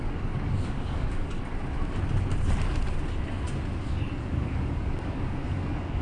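Steady low rumble of engine and road noise heard from inside a moving bus.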